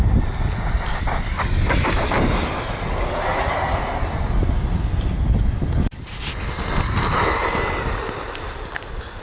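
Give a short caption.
Brushless electric RC trucks running on asphalt on 3S LiPo power.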